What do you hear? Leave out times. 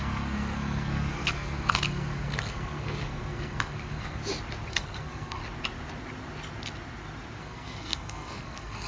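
Close-up eating sounds of a person chewing mouthfuls of khanom jeen rice-noodle salad, with irregular sharp little crunches and clicks from the crunchy bits.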